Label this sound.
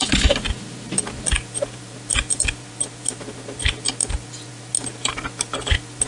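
computer keyboard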